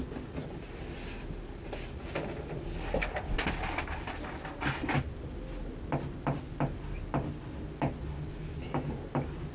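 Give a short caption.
Irregular sharp taps and clicks, many of them scattered through.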